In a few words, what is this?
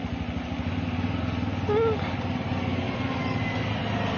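machine hum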